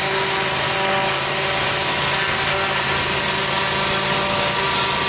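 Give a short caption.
Petrol pressure washer running under load, its high-pressure jet from a twin-headed turbo lance blasting moss and grime off block paving.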